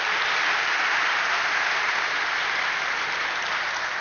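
Audience applauding, a steady, fairly faint patter of clapping that tapers off near the end.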